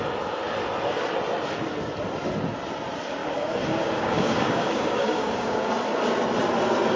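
The twelve 10 cc OS model engines of a 1:10 scale Dornier Do X flying boat model running together in flight, a dense multi-engine drone that grows gradually louder as the model approaches and passes overhead.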